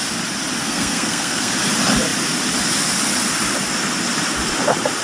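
Tsunami surge of seawater rushing and churning over a seawall and across a flooded road, a steady rush of water heard through a phone's microphone.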